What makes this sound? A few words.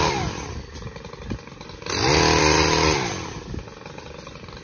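pole saw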